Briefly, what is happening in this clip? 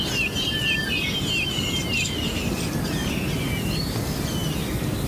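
Bonin white-eye nestlings begging at the nest.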